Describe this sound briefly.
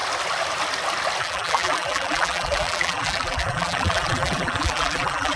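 A shallow river flowing steadily over stones and around logs, a continuous burbling rush of water through small riffles.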